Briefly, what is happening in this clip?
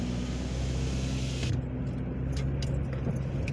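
Car engine and road noise heard from inside the cabin as the car pulls away and drives over the railroad crossing.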